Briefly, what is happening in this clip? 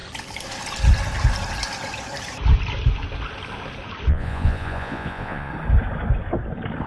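Slow heartbeat.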